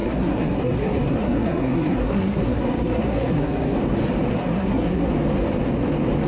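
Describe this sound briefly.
Steady cabin rumble of an Airbus A321 taxiing after landing, its engines at idle, with a faint steady hum.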